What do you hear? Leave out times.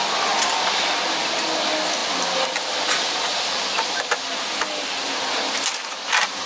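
Small steel parts and hand tools clinking and tapping against each other and the pedal box as a cable linkage is fitted.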